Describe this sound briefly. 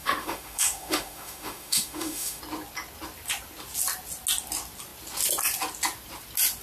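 Close-up chewing of a mouthful of raw salad with avocado and onion: irregular crisp crunches and mouth sounds.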